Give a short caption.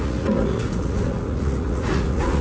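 Handling noise as wires are fished through fiberglass sleeving on the sheet-metal base of a commercial toaster: scattered light clicks and rustles.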